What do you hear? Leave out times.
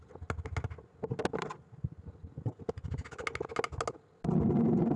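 Wood pieces handled and fitted into a joint, with scattered small knocks, taps and scrapes.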